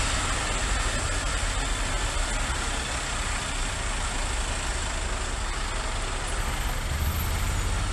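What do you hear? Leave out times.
Engine noise in slow city traffic, from a motorcycle and the coach close ahead of it, a steady low rumble.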